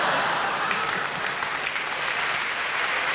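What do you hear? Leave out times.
Theatre audience applauding, a steady sustained clapping of many hands.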